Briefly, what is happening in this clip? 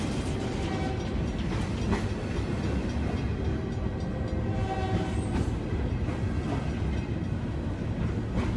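Freight cars rolling past at close range over a grade crossing: a steady rumble with wheel clatter and clicks over the rail joints.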